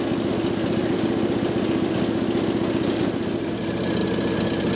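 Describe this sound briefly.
Small engine of a miniature diesel-outline locomotive idling steadily.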